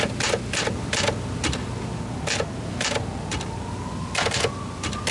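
Slow, uneven typing: single keystrokes and short runs of key clicks with pauses between them. A faint siren slowly rising in pitch comes in about halfway through.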